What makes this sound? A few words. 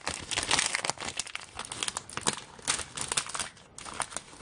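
foil wrapper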